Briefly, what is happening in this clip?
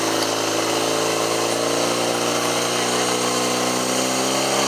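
Portable fire pump's engine running hard.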